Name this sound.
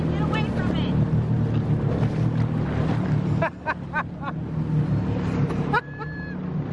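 jet ski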